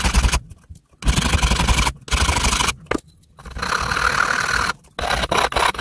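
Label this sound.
metal file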